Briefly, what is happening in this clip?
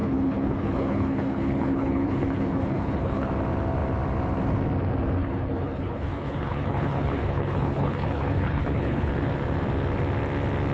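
Paramotor engine and propeller running steadily in flight, heard from the pilot's harness.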